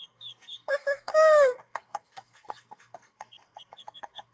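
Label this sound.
quail chicks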